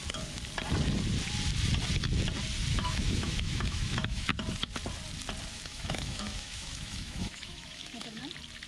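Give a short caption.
Bacon frying in a big pan over a wood fire, sizzling and spattering with many small pops.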